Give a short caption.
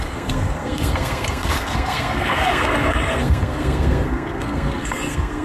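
Electric RC rock crawler driving over rocks, its motor and gears whining in stops and starts.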